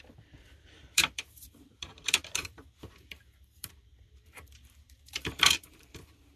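Scattered light clicks, taps and rustles of paper and craft supplies handled on a tabletop while a glued paper piece is pressed down, with the loudest cluster about five and a half seconds in.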